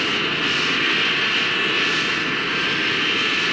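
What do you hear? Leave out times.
Jet airliner's engines idling on the ground: a steady high whine over a low rumble.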